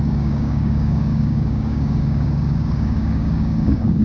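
Volvo Penta 350 hp petrol V8 sterndrive running steadily under way as the boat comes onto the plane, with hull and water noise beneath it. There is a brief bump in the sound near the end.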